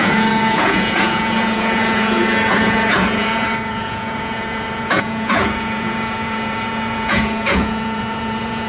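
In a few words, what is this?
excavator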